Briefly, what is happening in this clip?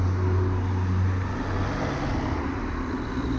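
Road traffic noise at a city intersection.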